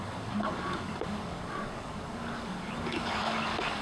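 Knife blade scoring a wooden stick laid across a log, quiet except for two sharp clicks about two and a half seconds apart as the blade presses into the wood. Faint birdsong in the background.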